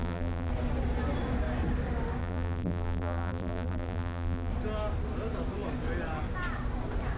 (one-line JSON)
{"title": "碧潭風景區, Xindian Dist., New Taipei City - the variety of restaurants and shops", "date": "2015-07-25 17:29:00", "description": "Walking through the variety of restaurants and shops", "latitude": "24.96", "longitude": "121.54", "altitude": "26", "timezone": "Asia/Taipei"}